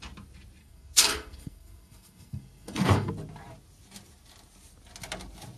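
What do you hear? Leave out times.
A Vityaz CRT television being taken apart by hand.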